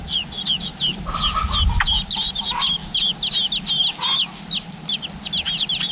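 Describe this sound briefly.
Thrush nestlings begging: a dense, rapid run of high-pitched cheeping calls.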